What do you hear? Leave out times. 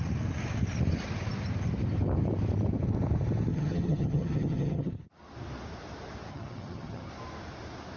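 Wind rushing over the microphone and road noise on a moving scooter ride.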